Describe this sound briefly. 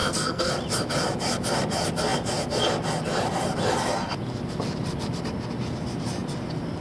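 Cloth rubbing oil into a Baltic birch plywood slingshot frame.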